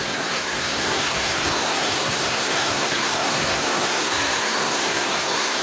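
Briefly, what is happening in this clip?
Heavy rain and a nearby waterfall make a steady, even rush of water noise.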